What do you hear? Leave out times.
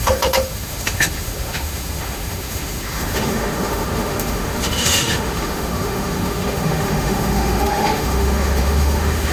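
Metal spatula scraping and tapping on a large flat iron griddle as egg mixture cooks with a sizzle.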